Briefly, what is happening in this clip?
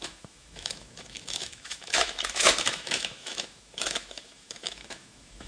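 Trading-card pack wrappers from 2020 Panini Prizm Draft football being torn open and crinkled by hand, one pack after another.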